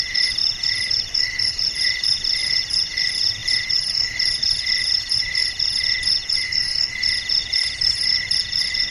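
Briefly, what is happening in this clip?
Night chorus of insects: several steady high-pitched chirping and trilling calls at once.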